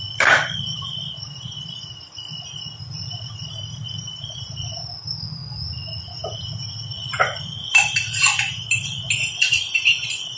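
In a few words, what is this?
utensils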